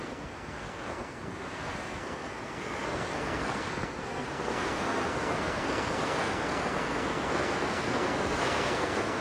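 Steady rushing and churning of water in the wake thrown up by the paddle steamer Waverley's paddle wheels, with wind buffeting the microphone; it grows louder about two and a half to three and a half seconds in.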